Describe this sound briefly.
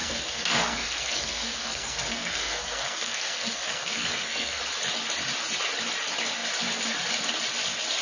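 Water running steadily from a wall tap outlet and splashing onto a tiled floor and plastic tray.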